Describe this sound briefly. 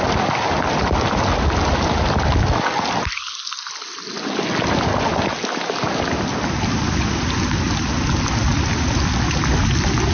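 Heavy rain falling, a continuous hiss, with a few louder low rumbles now and then.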